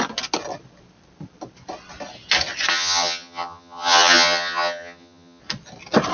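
A stiff, paint-stained sheet of art paper rustling and sliding over the desk as it is moved and lifted, in two short stretches. A few faint taps come just before, from a stamp block on the paper.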